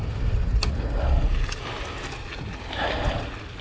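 A hybrid bicycle rolling over a wooden boardwalk and onto a gravel path, its tyres and the passing air making a steady low rumble, with a couple of sharp clicks about one and two seconds in.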